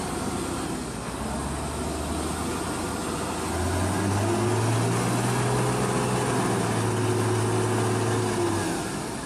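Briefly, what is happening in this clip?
Engine of a large marina boat-lifting forklift running under load as it carries and raises a cabin cruiser on its forks.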